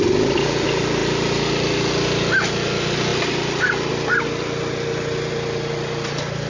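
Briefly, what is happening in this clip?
Riding lawn mower's small engine running steadily at high throttle.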